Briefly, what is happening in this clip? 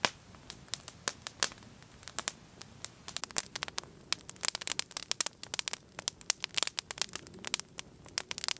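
Wood campfire crackling.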